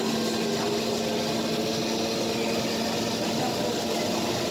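Running noise inside a SMRT Kawasaki C151 metro train carriage travelling at speed: a steady rumble from the wheels and running gear, with a constant hum over it.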